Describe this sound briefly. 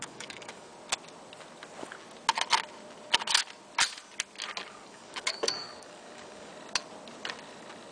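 Scattered sharp clicks and small metallic rattles of a scoped bolt-action rifle and gear being handled at a shooting bench.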